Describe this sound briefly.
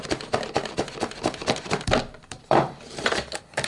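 Packaging of a KooGeek smart light socket being opened by hand: rustling, crinkling and tearing with scattered clicks.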